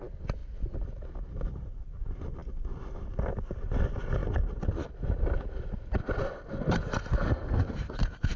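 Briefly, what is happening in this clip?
Rustling, bumping handling noise close to a body-worn camera, coming in uneven knocks, over a constant low rumble.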